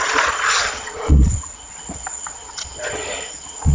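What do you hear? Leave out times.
Insects trilling in a steady, high-pitched drone.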